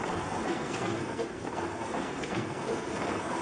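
600-horsepower Snow horizontal natural gas engine running, a steady mechanical clatter with regular clicks about two or three times a second.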